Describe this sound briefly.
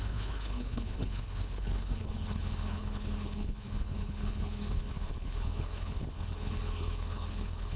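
Volvo BM 4200 wheel loader's diesel engine running, its speed rising and falling a few times while the loader drives and lifts its bucket.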